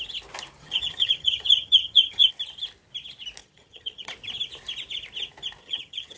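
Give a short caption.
A brood of domestic ducklings peeping together, a dense, continuous chorus of short high calls that swells louder in spells.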